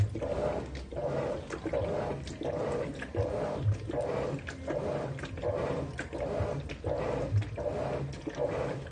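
GE 15 kg top-load washing machine agitating a load of towels in deep water: the motor hums in short strokes about one and a half times a second as the agitator swings back and forth, with water sloshing. A low thud comes every few seconds.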